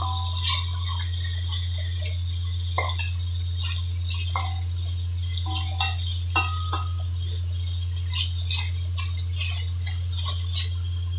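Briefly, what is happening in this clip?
Wooden spatula knocking and scraping against an aluminium pot as chicken pieces are stirred and turned, with light sizzling from the pan. A steady low hum runs underneath.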